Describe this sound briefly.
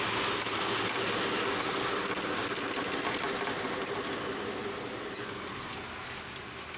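1962 Ford Fairlane's 200 cubic inch straight-six running steadily while driving, with its cylinder head freshly rebuilt, heard from inside the cabin with road and tyre noise.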